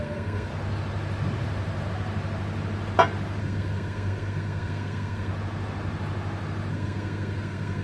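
A steady low engine hum, with one sharp click about two and a half seconds in.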